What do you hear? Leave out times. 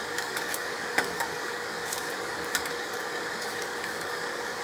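Seafood-boil broth boiling in a stockpot on a gas stove: a steady bubbling hiss with scattered small pops and clicks, over a faint steady hum.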